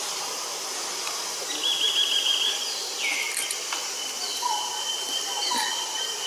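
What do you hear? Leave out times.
Forest ambience: birds calling.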